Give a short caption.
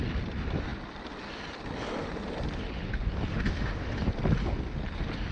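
Mountain bike rolling fast down a dirt trail: wind buffeting the microphone over the rumble of the tyres, with occasional knocks and rattles from the bike over bumps.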